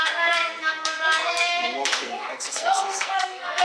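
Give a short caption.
A group of children's voices chanting together, with repeated hand claps.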